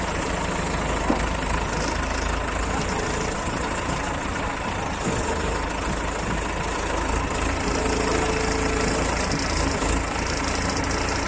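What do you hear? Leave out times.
Heavy machinery engine running steadily at a constant pace, its sound weighted deep and low.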